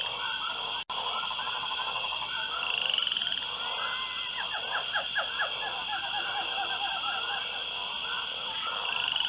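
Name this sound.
frog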